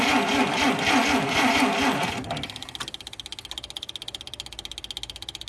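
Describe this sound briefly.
Dodge D300's slant-six engine being turned over by the starter motor, cranking with a regular rise and fall in pitch but not firing.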